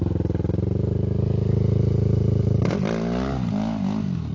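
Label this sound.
motorcycle engine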